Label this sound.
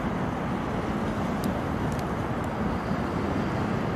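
tram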